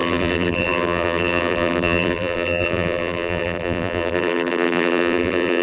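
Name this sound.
reversing beeper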